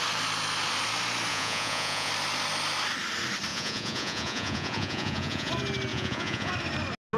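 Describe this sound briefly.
Super Stock pulling tractor's turbocharged diesel engine at full power through a pull.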